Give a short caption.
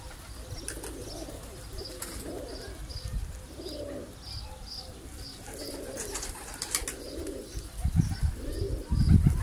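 Trakya Makaracı pigeons cooing on and off, with short flurries of wingbeats.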